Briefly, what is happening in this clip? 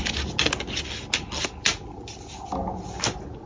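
A ring-binder cash envelope wallet being closed and handled on a wooden table.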